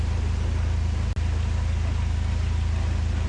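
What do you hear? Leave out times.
Toyota Corolla diesel engine idling steadily.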